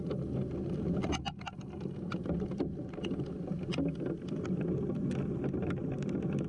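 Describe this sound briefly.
Hail and heavy rain pelting a GoPro camera and the wet wooden porch around it: a loud, steady hiss packed with sharp ticks of stones striking, heard from a mic inside the camera.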